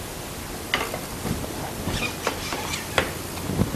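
Light, scattered clicks and taps of the Shaper Origin's spindle motor being handled and seated into its mount on the handheld CNC router, with a sharper click a little after three seconds.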